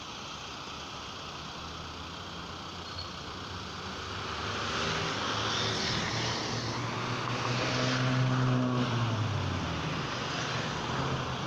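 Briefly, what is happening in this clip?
Street traffic.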